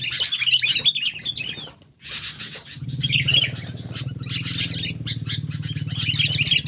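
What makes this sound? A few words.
bulbul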